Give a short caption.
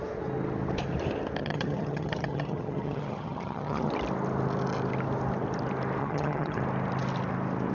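Canoe being paddled on a river, heard as wind and water noise on a phone's microphone with a few sharp knocks.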